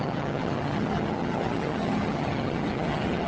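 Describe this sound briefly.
A 728-foot Great Lakes bulk carrier passing close by: a steady low drone from the ship under the rush of its wash along the hull, with wind on the microphone.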